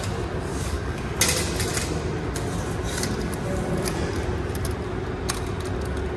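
Light metallic clicks and rattles of a steel tape measure being pulled out and set against the pipe, the sharpest about a second in, over a steady background hum.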